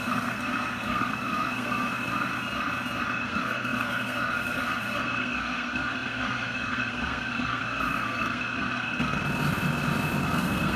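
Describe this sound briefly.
Benchtop spindle sander running with a steady whine while spalted maple staves are held against its sanding drum.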